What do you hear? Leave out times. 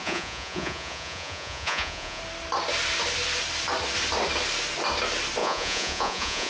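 Broth simmering in a wok with a steady hiss while a metal ladle clinks against the wok a few times.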